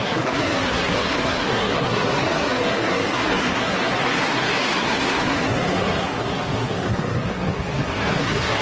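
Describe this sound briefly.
Sea surf breaking and washing up a sandy beach, swelling and ebbing in surges, with wind blowing on the microphone.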